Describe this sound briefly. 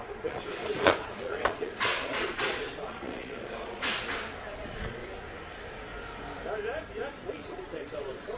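Stack of trading cards being handled and flipped through by hand: quiet rustles and a few short snaps.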